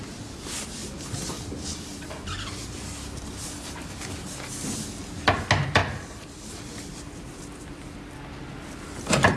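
Knuckles knocking on a heavy carved wooden door: a few raps about five and a half seconds in and another louder set near the end, over a faint steady low hum.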